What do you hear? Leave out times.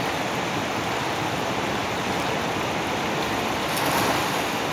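Fast, shallow river rushing steadily over rocks.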